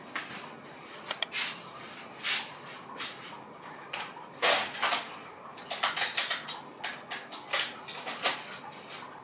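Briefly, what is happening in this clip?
A ceramic plate and cutlery being set down on a wooden table.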